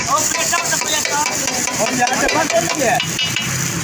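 Metal spatulas striking and scraping a big tawa in quick clacks, several a second, over the sizzle of frying food.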